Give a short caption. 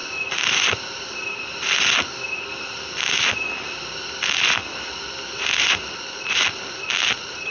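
Stick (arc) welding on galvanized steel tube with a stitch technique.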